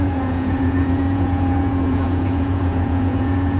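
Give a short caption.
Steady motor hum and whine of a radio-controlled model Hitachi Zaxis 360 excavator working its arm and bucket: a low hum with a few level, unchanging tones above it.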